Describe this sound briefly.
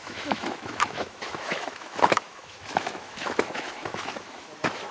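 Footsteps of walkers on a sandy, gritty dirt track.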